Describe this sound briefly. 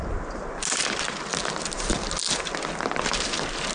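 Dry dead pine twigs being snapped off a branch by hand.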